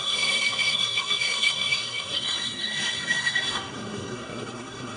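Small homemade band saw running and cutting a wooden dowel, with a steady high whine that cuts off abruptly about four seconds in, leaving a quieter low hum.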